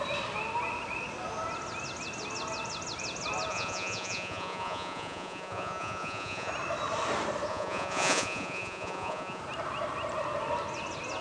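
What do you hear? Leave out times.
Wild turkey gobbler gobbling several times, with other birds singing repeated high trills throughout.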